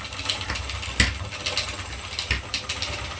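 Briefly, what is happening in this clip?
Wooden treadle spinning wheel turning as it is pedalled.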